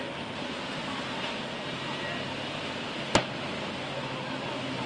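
Many motorboat engines running together at speed, a steady dense drone with the rush of hulls on rough water. About three seconds in, one sharp click cuts through.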